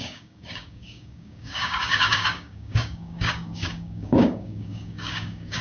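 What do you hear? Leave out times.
Wire whisk scraping and rubbing through a dry almond-flour mixture in a mixing bowl in irregular strokes.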